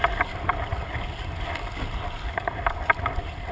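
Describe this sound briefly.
Kayak being paddled through choppy water: steady sloshing and splashing of water around the hull and paddle blades, with frequent irregular sharp clicks and knocks.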